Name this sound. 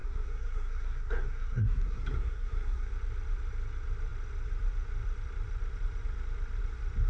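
car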